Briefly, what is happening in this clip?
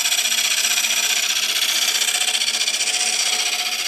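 Bowl gouge cutting into a wood blank spinning on a lathe: a steady hissing cut as shavings peel off.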